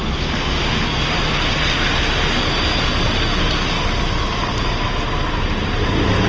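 Steady rushing noise of wind on the microphone and light rain, with a low hum underneath that swells near the end.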